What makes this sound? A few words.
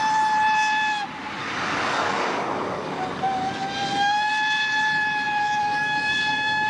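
steam whistle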